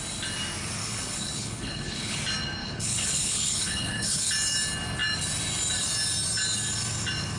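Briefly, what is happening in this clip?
Freight cars of a CSX mixed manifest train rolling past at close range: a steady rumble of steel wheels on rail with clicks over the rail joints.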